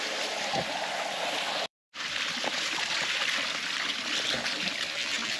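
Steady splashing and rushing of water falling from a pool's rock waterfall into the pool. The sound cuts out briefly about one and a half seconds in, then carries on.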